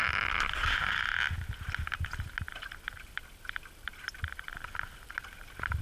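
Water rushing along a 420 sailing dinghy's hull: a loud hiss that cuts off suddenly a little under one and a half seconds in. After that it is quieter, with scattered small water slaps against the hull and a low wind rumble on the microphone.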